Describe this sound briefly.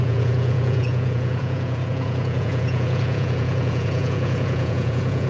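Tractor engine running steadily while pulling a Redlands straw baler working through rice stubble, a loud, unchanging low engine note mixed with the baler's machinery noise.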